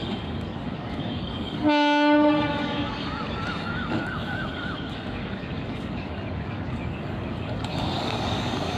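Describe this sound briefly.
Horn of an approaching WAP-7 electric locomotive.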